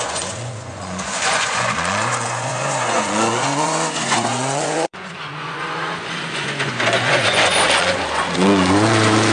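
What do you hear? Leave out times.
Rally car engines at full throttle: a hatchback passing with its revs rising and dropping several times through gear changes and lift-offs.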